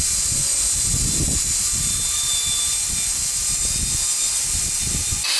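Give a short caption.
Corded angle grinder with a wire cup brush scouring rust off a steel go-kart wheel rim: a loud, steady hissing scrape with uneven low rumbles while the brush bites the metal.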